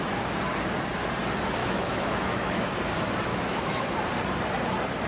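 Steady din of water splashing and spraying from splash-pad fountains in an indoor water park, under the babble of a crowd with children's voices.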